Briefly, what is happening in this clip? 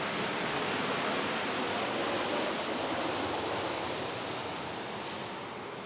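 Boeing 737-800 with its CFM56-7B turbofans on final approach, gear down, passing low overhead.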